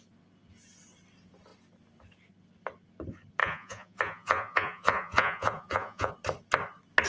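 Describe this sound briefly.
Chef's knife dicing raw potato on a cutting board.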